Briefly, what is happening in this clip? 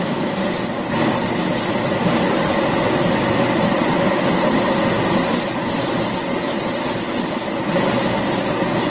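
Gravity-feed compressed-air paint spray gun hissing in repeated bursts as the trigger is pulled and released, coating a steel frame. Underneath is a steady running noise with a constant hum.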